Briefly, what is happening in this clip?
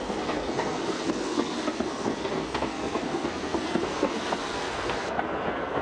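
An R42 subway train pulling out of an elevated station and passing close by, a steady loud rolling rattle of its steel wheels over the rails.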